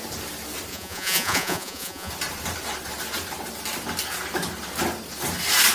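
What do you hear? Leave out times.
Toilet paper rustling and tearing in short bursts as a small dog pulls it off the roll, over a steady low hum.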